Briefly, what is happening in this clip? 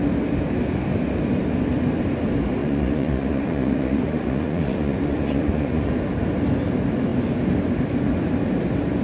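Inside a New York subway car on the F line.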